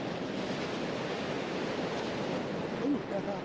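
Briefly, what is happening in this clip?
Steady rush of ocean surf mixed with wind on the microphone.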